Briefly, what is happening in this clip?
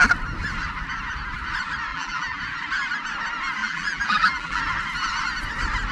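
A large flock of geese calling continuously.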